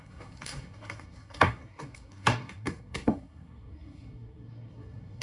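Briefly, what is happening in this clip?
Small hard plastic cat toys clattering on a hard floor and a cardboard scratcher as a cat plays: many sharp, irregular clicks and knocks.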